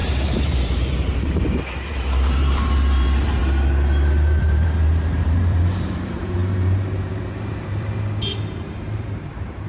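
Orion VII transit bus engines running as the buses pull away and drive along in street traffic: a steady deep engine drone that grows louder about one and a half seconds in.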